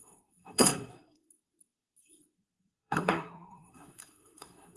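Kitchenware knocking against a glass mixing bowl twice, a sharp clink about a second in and another about three seconds in that rings briefly, followed by quieter scraping of a silicone spatula in thick cocoa batter.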